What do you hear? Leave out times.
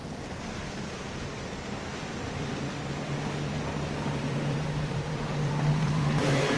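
Center-console motorboat running past on choppy sea, its engine hum growing louder as it approaches, over wind buffeting the microphone and waves.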